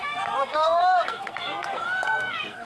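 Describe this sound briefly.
Several high-pitched voices shouting and calling out over one another on a soccer field, short calls rather than talk, with a few sharp taps in between.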